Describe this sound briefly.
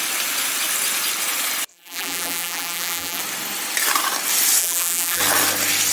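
Spice paste (masala) sizzling in hot oil in a kadhai, stirred and scraped with a metal spatula, while it is fried down until the oil separates.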